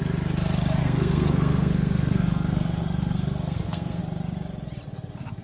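A small engine running with a steady pulsing note, growing louder to about two seconds in, then easing off.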